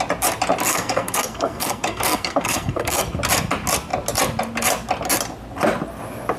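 Ratchet wrench clicking in quick, even strokes, about four or five clicks a second, as it loosens a bolt on an awning's mounting bracket on a roof rack. The clicking stops about five and a half seconds in with one sharper click.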